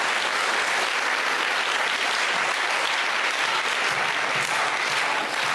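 Theatre audience applauding: dense, even clapping from many hands.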